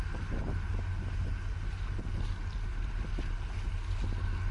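Wind buffeting the microphone in a heavy, uneven low rumble, with small waves splashing among concrete breakwater blocks. A steady thin tone runs underneath.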